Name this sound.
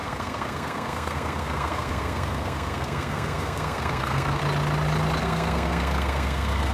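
bus engine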